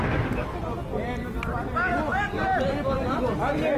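Two quick sharp pops right at the start, paintball markers firing, with a fainter pop about one and a half seconds in; several people's voices call out in the background after that.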